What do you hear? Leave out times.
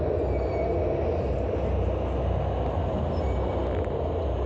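Deep, steady rumbling ambient soundscape of an underwater light-projection show, a dense low drone that slowly swells and ebbs, filling a large domed hall.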